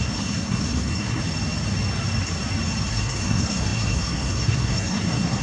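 Steady low outdoor rumble with two thin, steady high-pitched whines held above it.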